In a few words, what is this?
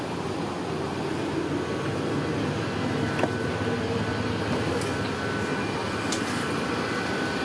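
cabin air conditioning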